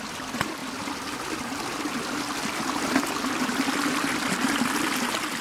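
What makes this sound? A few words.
stream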